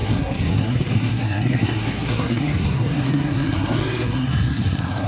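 A motor vehicle's engine running close by, a steady low rumble, under the murmur of voices in a crowded street.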